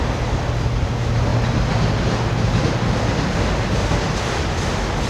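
Norfolk Southern autorack freight cars rolling past on the rails, a steady rushing rumble with a strong low hum and no distinct clicks.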